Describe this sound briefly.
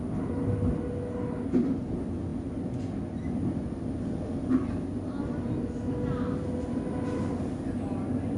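Singapore MRT train running, heard from inside the carriage: a steady rumble with a faint whine that rises in and fades out several times.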